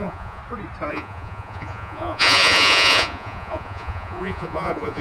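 Cordless impact wrench running in one short burst of under a second, rattling as it runs a lug nut onto a pickup truck's wheel.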